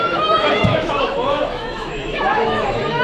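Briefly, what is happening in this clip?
Chatter of several voices at once at a football match, people on the pitch and the touchline calling and talking over one another.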